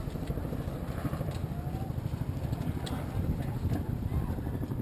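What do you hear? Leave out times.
A motorboat's engine running steadily at low speed, with water moving along the hull.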